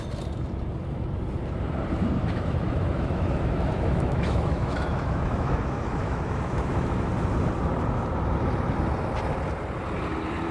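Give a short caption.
Diesel semi truck running as it drives past and pulls away through a gate.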